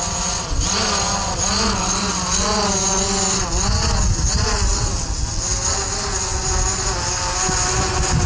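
DJI Mavic Pro quadcopter's propellers whining as it hovers and manoeuvres overhead. The pitch rises and falls as the motors speed up and slow down. A low rumble comes in about four seconds in and again near the end.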